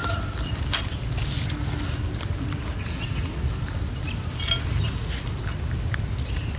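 Outdoor ambience with a short high chirping call repeated steadily about every two-thirds of a second. Light clicks come from the animals eating, and a rooster starts to crow near the end.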